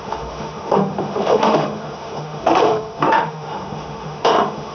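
Kitchen items being handled while an omelette mix is seasoned: five short, sharp clicks and knocks spread over a few seconds.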